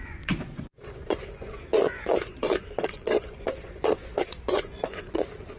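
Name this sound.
spatula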